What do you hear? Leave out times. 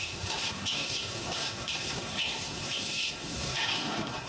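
Chicken fried rice sizzling in a large iron wok over a gas burner, with a metal ladle scraping and clanking against the pan as it is stir-fried.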